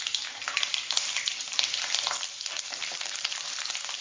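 Garlic cloves, dried red chillies and tempering seeds sizzling in hot oil in a pan, with steady hiss and many small crackles, as a spatula stirs them.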